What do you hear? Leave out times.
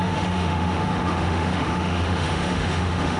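Diesel locomotives running with a steady low drone as they pull a coal train slowly past.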